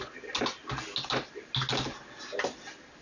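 Computer keyboard being typed on: a faint, irregular run of keystroke clicks as a name is entered.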